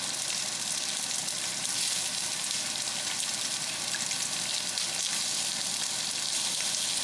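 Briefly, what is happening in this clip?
Sliced onion and minced garlic sizzling as they stir-fry in a frying pan.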